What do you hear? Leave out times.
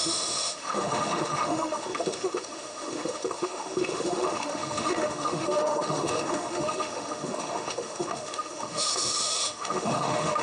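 Scuba regulator breathing, heard underwater.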